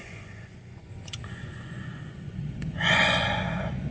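A man's breath, a long sigh or drawn breath, about three seconds in. Under it runs the low, steady rumble of a truck engine, which grows louder in the second half.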